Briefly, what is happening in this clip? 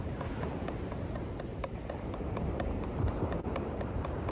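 Wooden drumsticks playing paradiddles (right-left-right-right, left-right-left-left) as sixteenth notes on a rubber drum practice pad, at a brisk even tempo.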